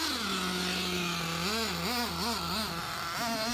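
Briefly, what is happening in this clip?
Small nitro glow engine of a 1/8-scale XTM monster truck running under radio-controlled throttle: it revs up in short bursts, rising and falling in pitch, and drops back to a steady idle between them, again and again.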